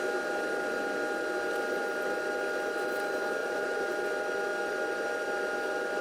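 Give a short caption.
Steady background hum with several constant high tones over an even low haze, the sound of machinery running in a small room, in footage sped up fourfold.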